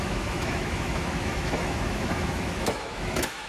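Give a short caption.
Steady mechanical hum and rumble of airport cargo-loading machinery at a freighter's main-deck door.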